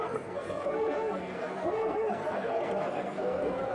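Many voices calling out over one another in rising-and-falling cries, shouts from the people around a tbourida charge of galloping horsemen.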